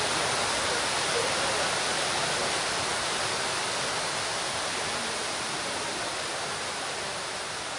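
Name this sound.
fountain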